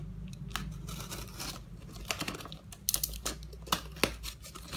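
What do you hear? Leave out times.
Box cutter blade slicing through a cardboard box and its packing tape, with irregular scraping, tearing and crinkling as the box is cut open.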